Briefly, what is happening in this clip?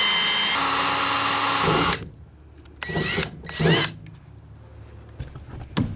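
Ridgid 18V cordless drill running at high speed, drilling through body filler and the bus's sheet-metal side panel. Its whine rises in pitch as it spins up, holds.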